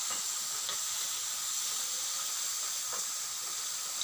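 Battered squid deep-frying in hot oil in a metal wok: a steady sizzling hiss, with a few light clicks as metal tongs touch the wok.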